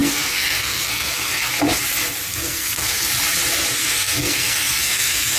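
Grated zucchini, onion and peppers sizzling in a frying pan, a steady hiss, while a wooden spatula stirs them with a few short knocks against the pan.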